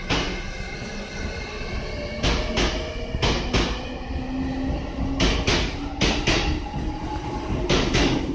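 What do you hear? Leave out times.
E653 series electric multiple unit pulling out and gathering speed past the platform: its wheels click over the rail joints in quick pairs, one pair per bogie, over a motor whine that rises in pitch as it accelerates.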